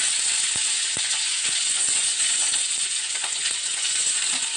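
Hot oil sizzling in a kadhai with cumin and curry leaves as mashed boiled potatoes are scraped in, with scattered light clicks of a steel spoon tapping against a plastic tray and the pan.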